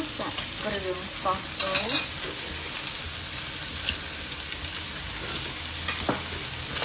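Squid and shrimp sizzling in a hot nonstick pan while a spatula stirs and scrapes them, with a few sharp knocks of the spatula against the pan about one and a half seconds in.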